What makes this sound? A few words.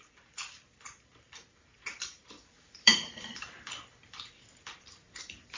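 cutlery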